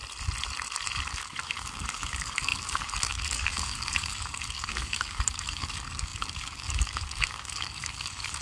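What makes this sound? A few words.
broom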